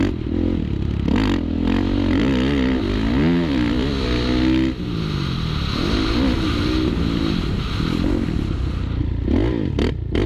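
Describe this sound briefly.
Kawasaki KX450F motocross bike's single-cylinder four-stroke engine revving hard, its pitch climbing and dropping again and again as the rider accelerates, shifts and backs off around the dirt track.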